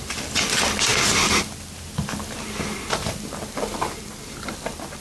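A cat batting a small ball about on fabric and a rug: a rustle of cloth lasting about a second near the start, then only faint scattered light taps and clicks.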